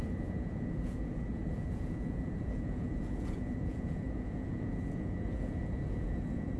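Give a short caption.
Airbus A321's jet engines at takeoff power, heard inside the cabin through the takeoff roll and climb-out: a steady loud rumble with a thin, steady whine above it.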